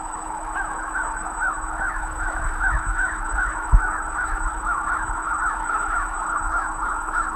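A flock of birds calling all at once: a dense, unbroken chorus of many short overlapping calls. A single low thump sounds about four seconds in.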